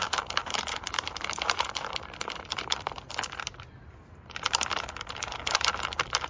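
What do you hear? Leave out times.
Dry cat kibble rattling and clattering in a plastic tub as it is shaken, in two bursts of quick clicking.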